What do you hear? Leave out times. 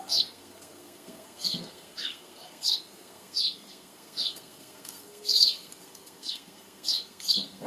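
House sparrows chirping.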